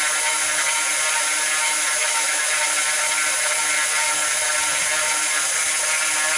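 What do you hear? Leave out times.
Angle grinder running at speed with a dry drilling bit grinding into hard ceramic tile, a steady high motor whine over a gritty hiss.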